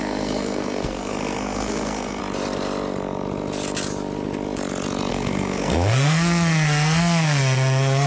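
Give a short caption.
Stihl chainsaw idling.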